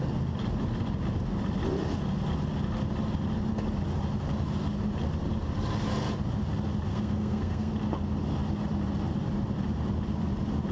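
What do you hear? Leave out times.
Dirt-track race car's engine running at low, steady revs, heard from inside the cockpit as the car rolls slowly in a line of cars.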